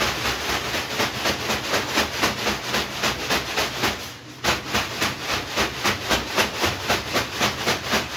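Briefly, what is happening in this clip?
Leafy banya bath broom (venik), soaked in cold water, swished and whisked rapidly over a person on the steam-room bench.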